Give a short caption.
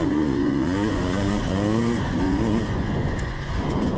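KTM 250 EXC two-stroke enduro motorcycle engine being ridden hard, its pitch rising and falling again and again as the throttle is opened and shut, over a steady rushing noise.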